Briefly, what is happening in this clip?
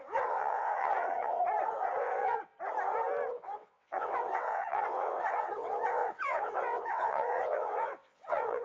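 Hounds baying and howling almost without pause, with a few short breaks, at a cat they have bayed up in a tree.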